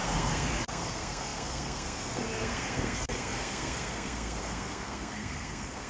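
Steady street traffic: cars passing on a wet road, with tyre hiss. The sound cuts out for an instant three times.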